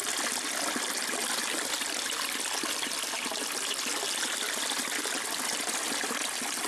Saint-Savournin, France - Le Merlançon s'enfonce dans les profondeurs
a proximité du GR2013, le Merlançon affulent du fleuve Huveaune va disparaitre de son lit en surface. Il faudra attendre les prochaines pluies pour le voir et l'entendre rouler ses flots comme autrefois du temps de nos anciens.
Near the GR2013, the Merlançon river affluent of the Huveaune river disappears from its bed on the surface. It will be necessary to wait until the next rains to see it and to hear it roll its waves as formerly in the time of our ancients.
19 January 2017